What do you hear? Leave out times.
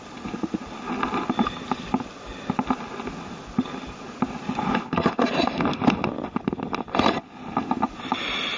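Irregular clicks and knocks of hands handling a telescopic carp pole, its sections knocking as they are pushed back in to collapse it.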